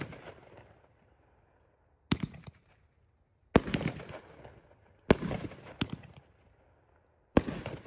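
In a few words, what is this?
fireworks cake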